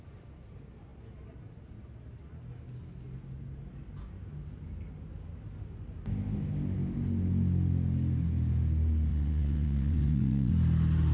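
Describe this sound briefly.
Low traffic rumble.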